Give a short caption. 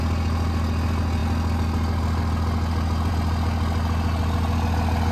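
24-valve Cummins diesel idling steadily through its newly fitted exhaust tip.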